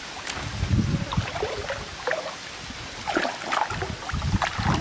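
Water sloshing and splashing in irregular bursts as a person wades waist-deep and reaches into the water around a fishing net.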